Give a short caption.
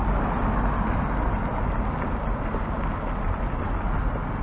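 City street traffic noise.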